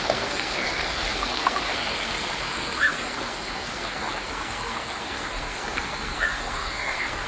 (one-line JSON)
{"title": "西勢溪, 清泉里 Jinshan District - Bird and Stream", "date": "2012-07-11 07:35:00", "description": "Bird and Stream\nZoom H4n+Rode NT4(soundmap 20120711-20 )", "latitude": "25.23", "longitude": "121.62", "altitude": "16", "timezone": "Asia/Taipei"}